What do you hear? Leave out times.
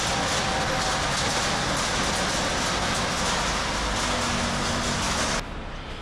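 Road-train truck running and rolling slowly over steel grating, heard from inside the cab: dense engine and rolling noise with scattered rattles and clanks.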